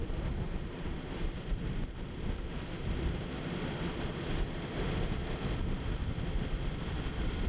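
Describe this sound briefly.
Sailboat's inboard engine running steadily under way, a low even hum over wind and water rush.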